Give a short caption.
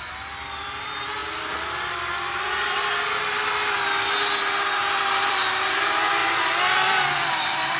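Four 70 mm electric ducted fans on a 3D-printed drone whining at high speed, their pitch wavering up and down with the throttle.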